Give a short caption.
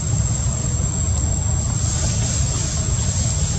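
Insects chirring outdoors: one steady, unbroken high-pitched tone, over a low steady rumble.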